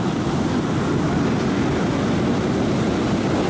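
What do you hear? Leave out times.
Heavy surf breaking and washing over a sandy beach around a grounded wooden fishing boat, with wind on the microphone. The sound is a loud, continuous wash.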